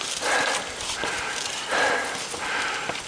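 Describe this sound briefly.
A person breathing hard in quick, evenly spaced breaths from the exertion of climbing a steep slope, with footsteps and scuffs on rock.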